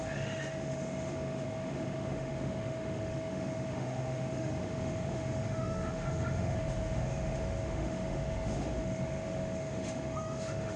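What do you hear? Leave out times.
A steady machine hum with a constant whine runs throughout. Over it come a few short, soft chirping calls from the chickens and some scattered faint clicks.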